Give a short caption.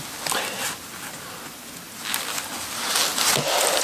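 Sharp chopping blows on wood as a piece of firewood is split down.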